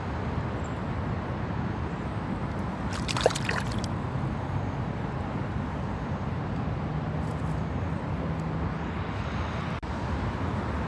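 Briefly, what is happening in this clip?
Hooked crucian carp splashing at the water's surface.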